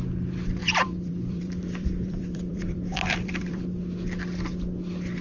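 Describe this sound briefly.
Steady hum of an electric trolling motor holding the boat on the spot under GPS autopilot, with scattered clicks and scrapes of a baitcasting reel and its line being handled as a backlash is picked out.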